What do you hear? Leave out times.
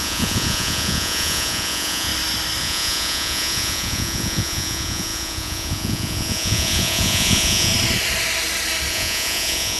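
Tarot 500 electric radio-controlled helicopter flying, its motor and rotor giving a steady whine while the blade noise sweeps up and down in pitch as it passes back and forth. Low gusts buffet the microphone several times.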